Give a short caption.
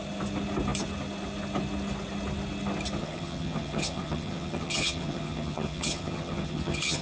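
Samsung front-loading washing machine's drum motor humming steadily as it tumbles wet laundry in the prewash.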